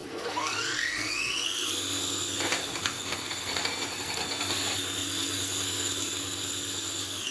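A high-speed electric motor spinning up with a whine that climbs in pitch over about two seconds, holds steady and high, then winds down quickly near the end.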